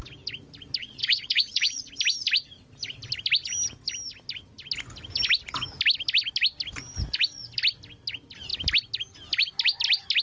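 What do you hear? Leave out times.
Bar-winged prinia (ciblek) singing at full pace.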